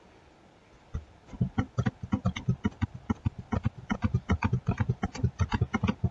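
Fast, uneven run of computer mouse and keyboard clicks, starting about one and a half seconds in.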